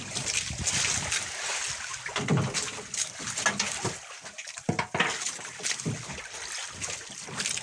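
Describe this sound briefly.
Wind buffeting the microphone and sea water splashing and rushing against a small outrigger fishing boat, in uneven surges.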